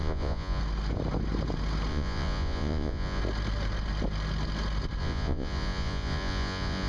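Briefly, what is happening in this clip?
Fire engine running steadily at idle, a constant low engine hum.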